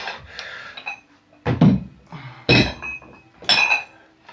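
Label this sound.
dumbbell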